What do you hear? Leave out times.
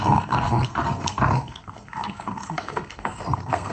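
A pug licking its empty raised food bowl clean: wet laps and small clicks of tongue against the bowl, coming in irregular bursts with short pauses.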